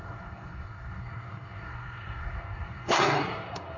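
A single 9mm +P pistol shot from a Glock 17 about three seconds in, sharp and loud, with an echo that dies away over most of a second. A short click follows about half a second after the shot.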